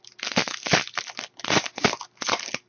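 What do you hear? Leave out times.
Foil trading-card pack wrapper being torn open and crinkled by hand.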